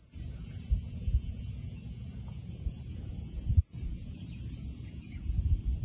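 Steady high-pitched drone of insects, with an uneven low rumble of wind on the microphone. The sound cuts out for a moment twice.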